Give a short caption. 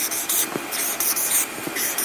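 Marker pen drawing quick short strokes on a flip-chart pad: a faint run of high scratchy strokes, one after another.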